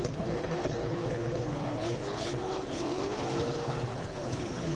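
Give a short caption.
Drift cars' engines revving hard, their pitch swinging up and down again and again as they slide through a corner, with more than one engine heard at once.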